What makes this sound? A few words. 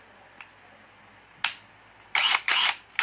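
cordless drill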